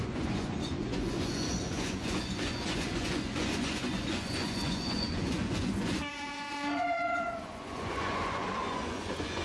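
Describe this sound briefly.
Electric-hauled passenger train passing at speed.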